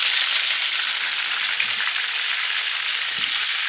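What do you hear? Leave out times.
Chicken drumsticks shallow-frying in hot oil in a pan, a steady sizzle.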